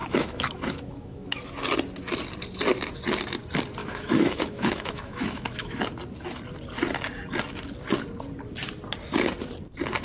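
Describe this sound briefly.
Close-up crunching and chewing of crispy pata, a deep-fried pork leg, with many sharp irregular crunches as the crisp skin is bitten and chewed.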